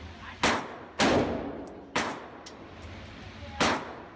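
Bushmaster ACR rifle in .223/5.56 firing four shots at an uneven pace, each crack trailing off in a short echo in an indoor range, with faint metallic clinks between shots.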